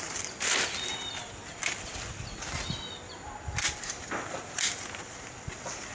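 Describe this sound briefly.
Pruning shears snipping kaca piring (gardenia) twigs, a string of sharp irregular clicks, among the rustle of leaves and branches being handled.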